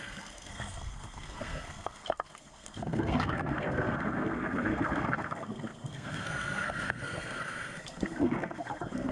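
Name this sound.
underwater bubbles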